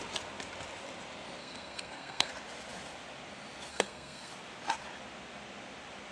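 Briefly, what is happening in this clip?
Smartphone packaging being handled: a paper leaflet, plastic bag and cardboard box rustling and crinkling.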